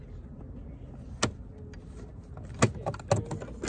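Sharp plastic clicks and knocks from a Tesla Model S A-pillar trim panel being wiggled loose from its clips: one about one and a half seconds in, then three close together near the end.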